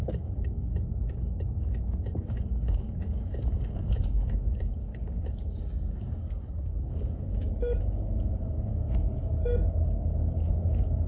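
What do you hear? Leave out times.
Steady rumble of road and engine noise inside a moving car's cabin.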